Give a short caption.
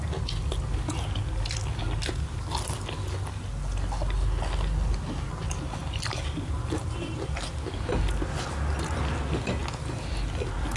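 Two people biting and chewing fried samosas close to the microphone: crisp pastry crunching and wet chewing in irregular snaps, over a steady low hum.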